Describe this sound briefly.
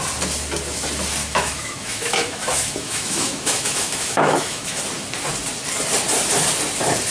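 Food sizzling in a frying pan while it is stirred with chopsticks.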